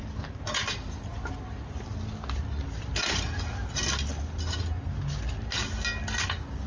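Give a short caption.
Metal hoe blade chopping and scraping into dry, stony soil, drawing earth up around young corn plants.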